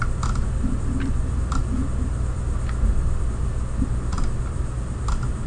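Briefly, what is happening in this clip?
Scattered clicks from a computer mouse and keyboard at a desk.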